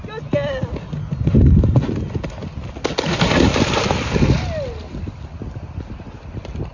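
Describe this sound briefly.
A horse cantering on a sand arena surface.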